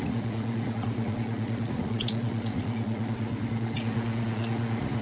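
Fish sauce poured in a thin trickle from a bottle into a metal ladle over a simmering pot of soup, with a few faint clicks of bottle and ladle about two seconds in. A steady low hum runs underneath.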